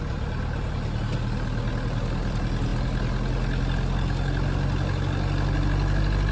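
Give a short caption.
Zetor 6045's four-cylinder diesel engine, heard from inside the cab, running at a steady speed while the tractor drives on the road.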